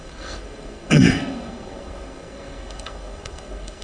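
A man clears his throat once with a short cough, about a second in. A few faint clicks of a computer mouse follow near the end.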